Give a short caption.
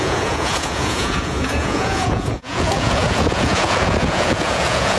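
Strong storm wind from a tornado gusting loudly over a phone microphone, with indistinct voices underneath.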